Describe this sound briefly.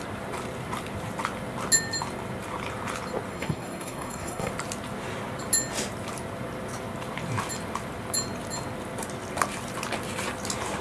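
Welsh corgi eating soft soy pulp (okara) off a plate: wet licking and chewing with many small clicks, and a few sharper clinks of the plate ringing briefly.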